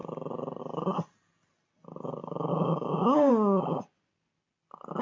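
Small dog growling with a pacifier held in its mouth, in three bouts, the later two rising into a whiny, wavering pitch that falls again.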